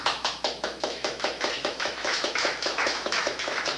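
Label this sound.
audience applause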